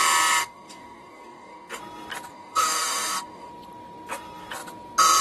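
Three short electric buzzes, evenly spaced, from a C5 Corvette's fuel system as the scan tool cycles the fuel pump and injectors one by one in a fuel injector balance test. The footage is sped up to four times normal speed. A faint steady high tone and a few light clicks sit underneath.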